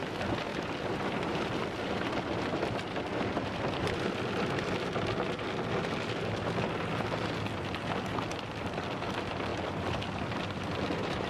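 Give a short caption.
Small hailstones pelting the asphalt and the car in a steady, dense patter.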